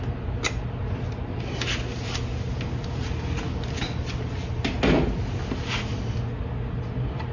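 Handling noise around a hot-staple plastic welder and an ATV's plastic body panel: light clicks and rustles, with one sharp knock about five seconds in, over a low steady hum.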